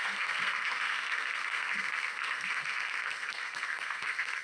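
Audience applauding steadily, many hands clapping at once, with a few sharper individual claps standing out in the second half.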